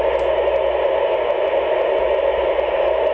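Steady hiss of FM radio static from an amateur radio receiver tuned to the International Space Station's voice repeater, with no voice on the channel. The hiss is loud and confined to a narrow voice band.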